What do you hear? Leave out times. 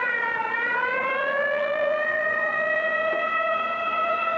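Emergency vehicle siren wailing.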